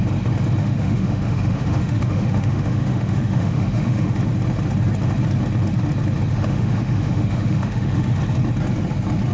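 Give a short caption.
Street rod coupe's engine idling with a steady low rumble as the car creeps along at walking pace, without revving.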